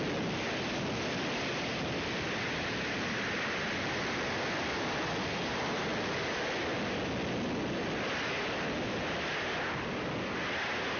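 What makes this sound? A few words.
wind noise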